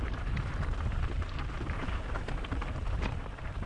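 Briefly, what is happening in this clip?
Mountain bike riding fast down a rocky track: tyres crunching over loose stones and the bike rattling and knocking, under a heavy rumble of wind buffeting the microphone.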